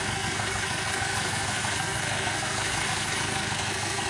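Small tracked field carrier's engine idling steadily.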